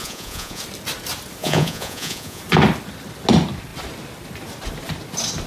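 Handling noise from a phone camera swept around Christmas tree branches, with light rustling and three short sharp knocks about one and a half, two and a half and three seconds in, the last two loudest.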